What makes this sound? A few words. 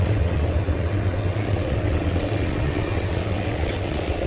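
train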